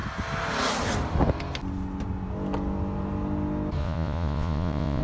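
Race car engine sound at high speed: a car rushes past about half a second in, then a steady high-revving engine note holds for several seconds and cuts off suddenly.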